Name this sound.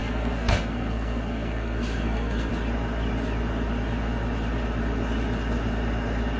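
machine hum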